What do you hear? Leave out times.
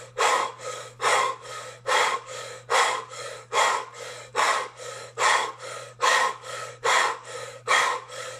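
A man breathing rapidly and forcefully in and out through a rounded mouth, a Kundalini yoga breathing exercise.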